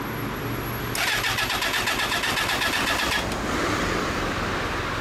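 Motorcycle electric starter cranking the Suzuki GSX400S Katana's inline-four for about two seconds without it firing. The engine catches right at the end.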